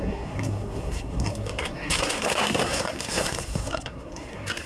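Packaging being handled and crinkled by hand, irregular rustling with scattered sharp clicks, loudest about two to three seconds in.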